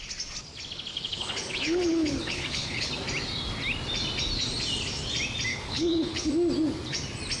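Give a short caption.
Ural owl hooting.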